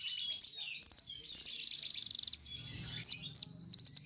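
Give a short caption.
Blue nuthatch calling: a rapid, irregular string of sharp high chips and short rising-and-falling chirps.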